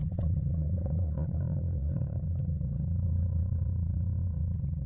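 A splash as a swimmer plunges in, then the loud, steady, muffled low rumble of water heard through a submerged camera as the swimmer glides past trailing bubbles.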